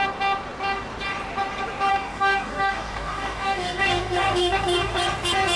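Vehicle horn tooting in many quick short blasts over an engine's low rumble, which grows louder in the second half.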